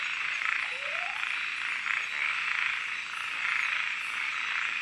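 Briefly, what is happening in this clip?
Dense, steady night chorus of calling frogs in tropical rainforest.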